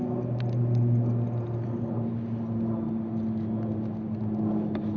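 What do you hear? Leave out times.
An engine idling steadily: a low, even hum whose pitch drifts slightly up and down. A few faint clicks are heard over it.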